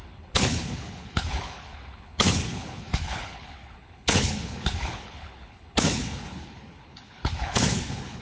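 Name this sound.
fireworks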